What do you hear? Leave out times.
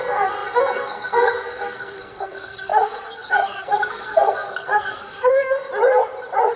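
A pack of dogs barking and yelping without pause, many voices overlapping in a constant chorus.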